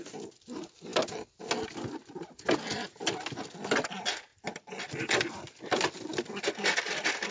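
Footsteps in rubber boots on thin snow strewn with straw: a run of short scuffing steps at uneven intervals, roughly one or two a second.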